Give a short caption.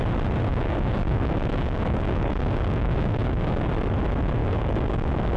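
Bass boat running at speed: a steady, loud rush of wind on the microphone mixed with the outboard motor and the hull on the water.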